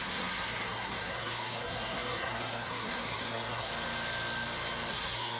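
Scag stump grinder running steadily, its spinning cutter wheel grinding into a tree stump.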